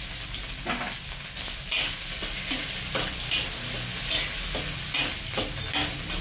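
Chopped spices and aromatics sizzling in a wok, stirred with a metal spatula that scrapes and clinks against the pan about once a second.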